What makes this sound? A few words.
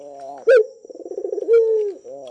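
dove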